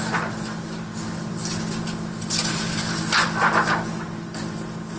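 Sheets of paper being handled and shuffled: a sharp rustle at the start, then a few softer rustles about two and a half to four seconds in, over a faint steady hum.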